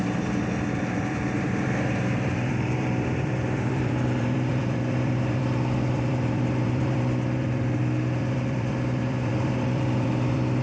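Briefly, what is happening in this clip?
Claas Dominator combine harvester running while harvesting grain: a loud, steady drone of engine and threshing machinery.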